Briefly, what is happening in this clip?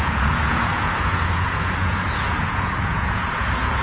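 Steady outdoor background noise: a low, uneven rumble under a soft hiss.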